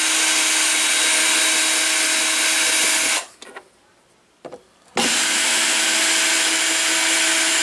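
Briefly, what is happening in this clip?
Cordless drill/driver backing out four screws, one after another.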